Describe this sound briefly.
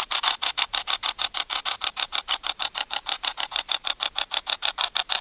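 Spirit box app sweeping.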